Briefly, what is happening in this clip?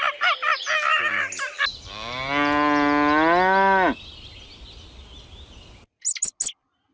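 A rapid series of short, high chattering calls from a monkey.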